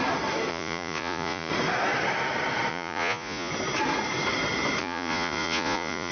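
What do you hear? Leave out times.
Finnish Hv3-class steam locomotive (No. 995) standing, with steam hissing and scattered clanks and knocks.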